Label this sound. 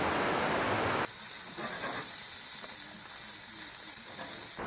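bacon frying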